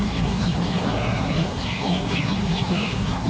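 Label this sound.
birds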